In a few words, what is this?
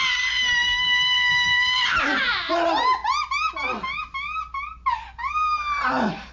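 woman laughing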